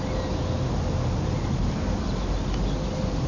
der weg zum garten. gotha, thüringen.
Gotha, Deutschland, 15 June 2011